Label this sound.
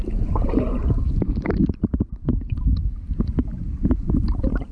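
underwater water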